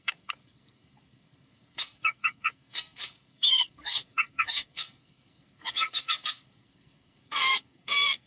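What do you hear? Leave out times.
Moorhen calls: short clucking notes repeated in quick groups, broken by a few longer calls, going on almost without pause.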